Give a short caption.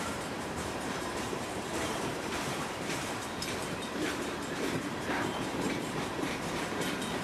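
Loaded freight cars (tank cars and covered hoppers) of a long freight train rolling steadily past, with wheels clacking over the rail joints and the crossing. Wind noise on the microphone runs over it.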